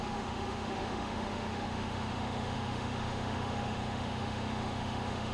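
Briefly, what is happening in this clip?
An idling vehicle engine gives a steady, unchanging low hum, with no pops or bangs.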